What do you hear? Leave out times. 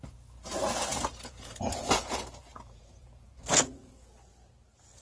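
Handling noise from hands working the pellet stove igniter and its wire connectors.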